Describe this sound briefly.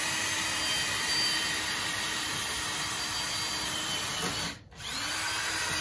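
Cordless drill running overhead into the cabin's log wall and ceiling. It runs steadily in three runs, winding up in pitch at each start and winding down at each stop.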